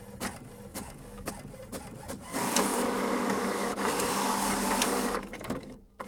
Sound effects > Objects / House appliances
HP Printer - Printing 2
Recorded on TASCAM - DR-05X. My HP printer at home.
HP, print, printer, printing